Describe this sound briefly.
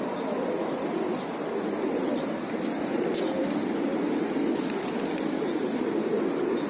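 A flock of feral rock pigeons cooing in a low, continuous murmur, with scattered wing flaps as birds take off and land.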